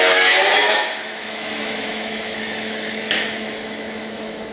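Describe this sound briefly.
Grinder cutting into steel quarter-panel sheet metal, its whine rising and falling under load.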